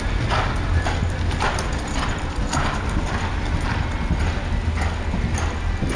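Hoofbeats of a paint reining horse loping on the soft dirt footing of an indoor arena, with a regular stride beat about once a second over a steady low rumble.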